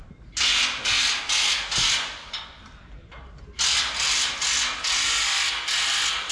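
Power tool tightening fasteners on stage rigging, running in two long spells of surging, rattling noise, the second starting about three and a half seconds in.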